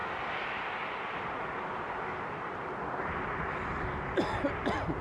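Jet airliner noise at an airport: a steady rushing that eases off slowly. Three or four short, sharp sounds come near the end.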